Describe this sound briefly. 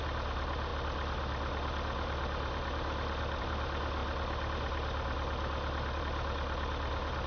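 Grumman AA-5-series light aircraft's piston engine and propeller running steadily at low taxi power, heard from inside the cabin as an even low drone.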